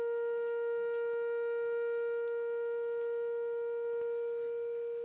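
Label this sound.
clarinet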